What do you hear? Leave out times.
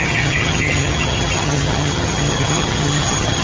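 A sliding glass door rolls open with a brief low rumble, letting in garden ambience: a steady high insect drone over a soft hiss, with scattered short bird chirps.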